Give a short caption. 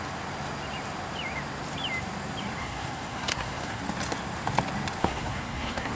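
Hoofbeats of a ridden American Quarter Horse mare on a dirt and grass paddock.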